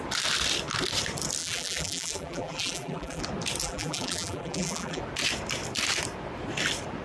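Plastic instant-noodle packet crinkling in a string of irregular crackly bursts as it is squeezed and shaken out, emptying broken noodle bits into the pan. The loudest crackle comes about five and a half seconds in.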